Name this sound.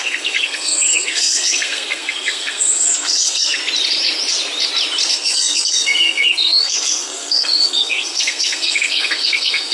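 bird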